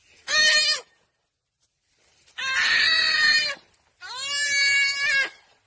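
Distress bleats from a hoofed prey animal pinned down by a cheetah: a short call about half a second in, then two long drawn-out ones.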